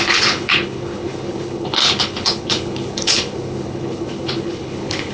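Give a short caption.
Plastic reverse-osmosis filter housing and parts being handled.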